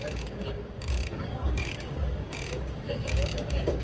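Crank handle of a coin-operated gachapon capsule-toy machine being turned by hand, its ratchet mechanism clicking in a series as the knob rotates to release a capsule.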